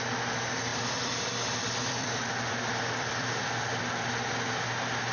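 Bathroom exhaust fan running steadily: a low, even hum under a steady rush of air moving through 3-inch dryer duct.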